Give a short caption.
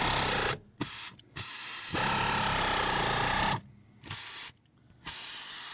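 Power tool motor running in several bursts.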